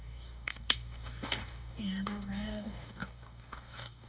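Plastic marker cap clicking onto a marker pen, with a few sharp clicks in the first second and a half as markers are handled, the sharpest about a second in. Then a woman hums briefly for about a second.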